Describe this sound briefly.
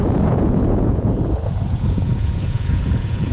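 Motorbike engine running while riding.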